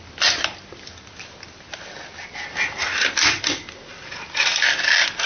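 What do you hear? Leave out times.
Clicks, taps and scraping of a Stoeger RX20 air rifle's metal action and trigger unit being handled.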